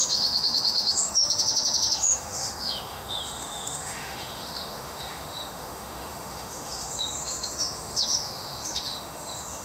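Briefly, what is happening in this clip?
Songbirds singing.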